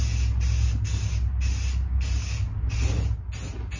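Aerosol rattle can of spray primer hissing in a run of short passes, about two a second, with brief breaks as the nozzle is let up between them.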